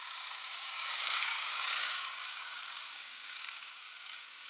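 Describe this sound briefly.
Enduro dirt bike engines running at high revs.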